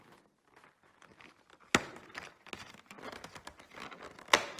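Cardboard door of a Lindt advent calendar being pushed in and torn open by hand: rustling and crinkling, with sharp snaps, the loudest about two seconds in and again about four and a half seconds in.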